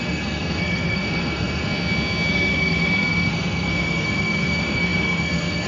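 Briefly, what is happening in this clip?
Tupolev Tu-154's jet engines at takeoff power, heard from inside the cabin through the takeoff roll and lift-off: a steady rumble with a high, even whine over it.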